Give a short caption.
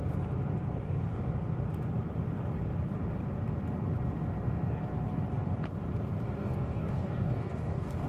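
Steady cabin noise of a Boeing 777-200 in cruise, heard from a passenger seat: an even, deep rush of airflow and engine noise.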